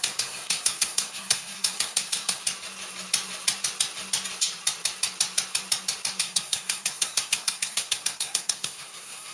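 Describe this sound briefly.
Single-cylinder Lister D petrol engine on a 1946 Parker cement mixer running after its rebuild, firing as a steady rapid beat of exhaust knocks.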